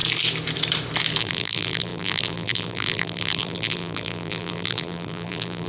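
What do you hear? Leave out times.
Pembroke Welsh Corgi chewing a dehydrated duck foot: irregular, crisp crunches, sometimes several close together, over a steady low hum.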